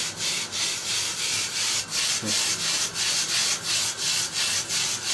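Kway teow noodles frying in a hot pan: a steady sizzling hiss that pulses about four times a second.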